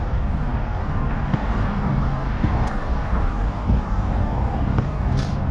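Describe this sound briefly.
Steady road and engine noise of a car driving on a highway, heard from inside the cabin.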